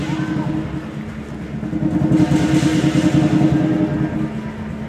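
Lion dance percussion: a big drum beaten in fast, steady strokes, with gongs ringing and cymbals clashing, the cymbals growing louder about two seconds in.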